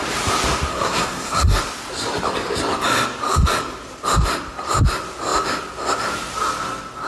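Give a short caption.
A person's breathing close to the phone microphone, heavy and audible throughout, with several short low thumps.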